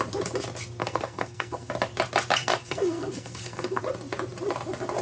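Pen scribbling fast loops and zigzags on cardboard: a rapid, irregular scratching with a few light squeaks.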